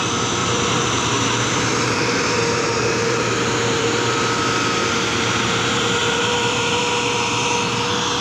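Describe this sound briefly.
Diesel engine of an MG 330 motor grader running steadily under load as its blade pushes soil, with a steady whine in the engine note.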